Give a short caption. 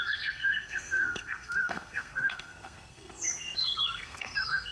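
Birds chirping and calling.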